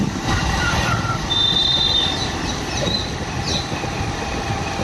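Wind rumbling on the microphone and the running noise of a vehicle moving along a road. A brief high, steady whistle-like tone sounds about a second in.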